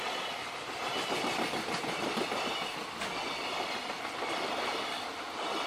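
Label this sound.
freight train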